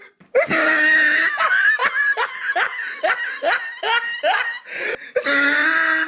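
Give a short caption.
Loud, hearty laughter in quick repeated bursts, likely a dubbed-in laugh effect.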